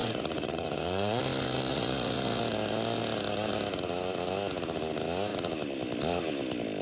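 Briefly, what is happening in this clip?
Petrol chainsaw cutting through a standing tree trunk during felling, running hard throughout, its engine note dropping under load and picking back up a few times.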